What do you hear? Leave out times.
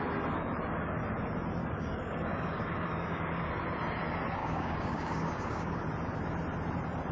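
Motor vehicle noise.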